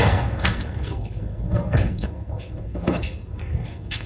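Handling noise on a kitchen countertop as a plastic pack of hot dogs and a kitchen tool are picked up: a knock right at the start, then a few soft clicks and light plastic rustling.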